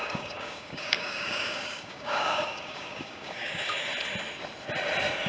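A walker's breathing close to the microphone: about five noisy breaths, each under a second long, with faint footfalls on the woodland path between them.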